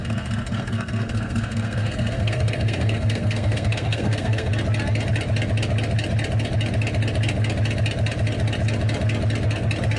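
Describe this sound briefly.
Chevrolet Camaro Z28's V8 idling through a side-exit exhaust, steady in pitch.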